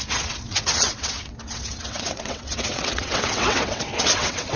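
Heavy-duty aluminium foil crinkling and crumpling irregularly as hands fold and press it around a rack of ribs to wrap it.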